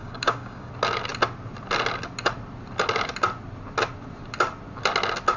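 Hard plastic clicks and clacks from a Hasbro Marvel Legends Black Panther helmet being handled, about two a second and sometimes in quick pairs. They come as a part of the helmet is pushed at and refuses to go up.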